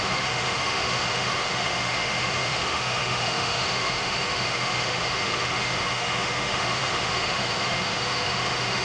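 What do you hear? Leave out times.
J34 turbojet running steadily at part throttle, a loud, even rushing noise with a high steady whine.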